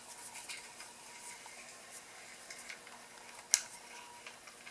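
An old head bolt with slits cut into it, turned by hand in a head bolt hole of an aluminium Saturn S-Series engine block to chase and clean the threads: faint scattered metal ticks and scrapes, with one sharper click about three and a half seconds in.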